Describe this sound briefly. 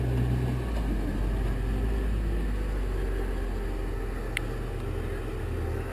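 Lifted pickup truck's engine running at low revs as it crawls over rocks, its note shifting up and down in steps.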